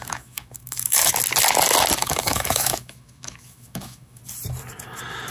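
Trading card booster pack's foil wrapper being torn open and crinkled. The loudest tearing and crackling comes between about a half and two and a half seconds in, followed by a pause and a faint rustle near the end.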